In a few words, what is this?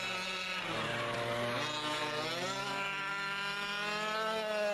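RC truck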